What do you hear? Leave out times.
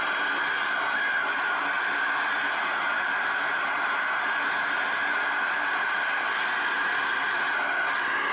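Hose-fed plumber's torch burning with a steady hiss, its flame held on a copper pipe fitting to heat the joint for soldering. A constant high whistle runs through the hiss.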